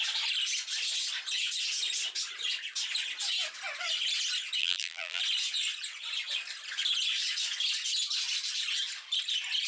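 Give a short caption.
A flock of budgerigars chattering and squawking nonstop in a dense, warbling jumble.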